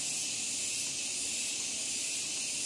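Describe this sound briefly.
Steady high-pitched hiss of recording background noise, the microphone's noise floor between spoken remarks, with no other sound.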